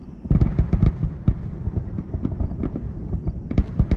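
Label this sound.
fireworks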